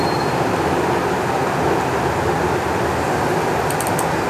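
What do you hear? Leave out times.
Steady, even background rushing noise with no clear source.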